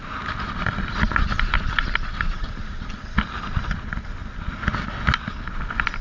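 Shimano Stradic Ci4+ spinning reel being cranked: a steady whir from the reel with many small clicks, and a few sharp knocks from handling the rod, the loudest near the end.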